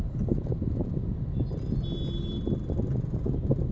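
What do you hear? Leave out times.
Steady low rumble of a car's engine and tyres heard from inside the cabin while crawling in dense traffic.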